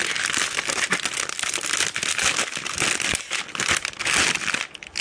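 Thin plastic bags around model-kit parts runners crinkling and rustling as they are handled, a dense crackle that dies down shortly before the end.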